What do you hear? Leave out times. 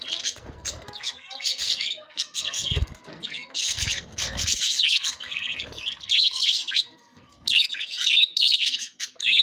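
A group of budgerigars chirping and chattering, in busy bursts with short pauses.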